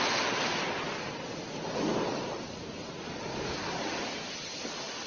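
Shallow surf washing up over sand at the water's edge, surging again about one and a half seconds in and fading gradually away.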